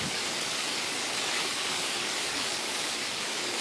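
Heavy rain pouring down, a steady, even hiss.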